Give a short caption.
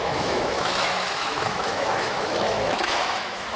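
Skateboard wheels rolling and carving through a bowl, a steady rumble broken by a few sharp knocks of the board on the bowl.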